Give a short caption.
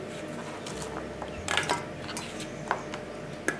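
A few sharp knocks and clinks of a small kitchen knife and a stainless steel bowl on a wooden cutting board as bell pepper strips are trimmed and gathered into the bowl, over a steady low background noise.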